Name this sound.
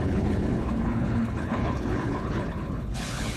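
diesel locomotive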